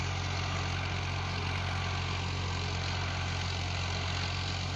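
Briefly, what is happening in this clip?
Tractor's diesel engine running at a steady speed while it drives a rotary tiller through the soil: a constant low drone with no changes in pace.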